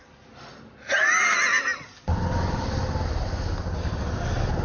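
A brief high-pitched vocal sound about a second in. Then, abruptly, a Bajaj Platina's single-cylinder engine idles with a steady low rumble.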